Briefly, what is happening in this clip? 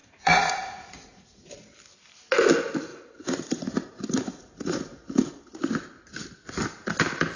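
Dry-roasted whole spices (cumin seeds, cinnamon, black cardamom, bay leaves, dried red chillies) being pushed off a ceramic plate into a clear plastic grinder jar: seeds rattle and patter onto the plastic, with irregular clicks of the plate against the jar rim.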